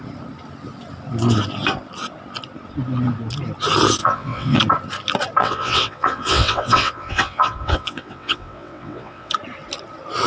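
A man eating rice by hand, chewing with wet mouth clicks and small crunches, faint and intermittent, with a short louder noisy sound about ten seconds in.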